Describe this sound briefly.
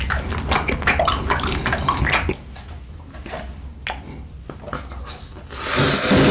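Close-miked eating sounds: wet smacking bites and chewing of a jelly.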